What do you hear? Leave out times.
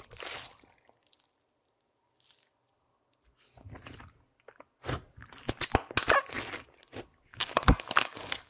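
Hands squeezing and stretching a large mass of glittery clear slime mixed with makeup: sticky squishing with dense runs of quick crackling clicks and pops. The handling comes in three spells.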